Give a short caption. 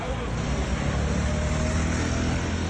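A motorbike passing along a city street over steady traffic noise.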